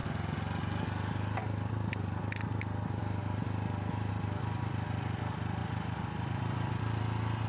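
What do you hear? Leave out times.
Motor scooter engine running as it is ridden.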